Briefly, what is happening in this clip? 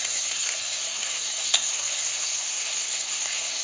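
Vegetables frying in hot oil, a steady sizzle.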